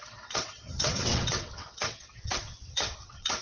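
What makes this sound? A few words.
cooking broom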